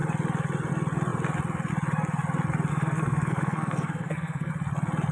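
Small motorbike engine running steadily at cruising speed, a low even drone with a haze of road noise over it.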